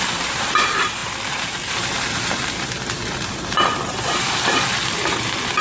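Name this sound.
sizzling oil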